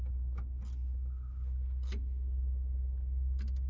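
A steady low rumble runs throughout, with several sharp clicks and knocks, the loudest about a second in and two seconds in and a quick cluster near the end. These are metal parts and tools at work as the power brake booster is bolted up behind the dash.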